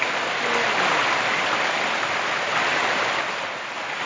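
A muddy river swollen by flooding rushes over rocks in a steady hiss of white water. It dips slightly near the end.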